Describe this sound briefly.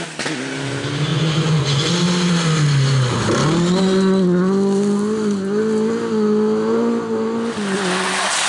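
Rally car engines at full throttle on a gravel stage, one car after another, revving up and dropping back again and again through quick gear changes, with gravel hissing and spraying under the tyres.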